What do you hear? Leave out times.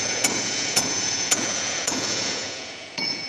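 Hammer blows on steel at a machine's shaft and bearing housing, each strike ringing metallically.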